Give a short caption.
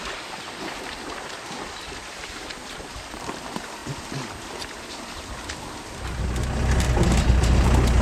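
A steady hiss of outdoor background noise.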